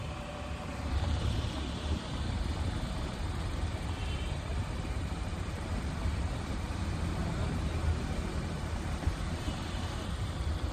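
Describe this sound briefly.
A small car driving along the road, its road and engine noise mixed with heavy wind buffeting on a phone microphone held out of the side window.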